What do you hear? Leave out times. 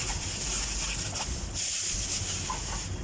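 Plastic bags crinkling and rustling as they are handled, with many small scattered crackles.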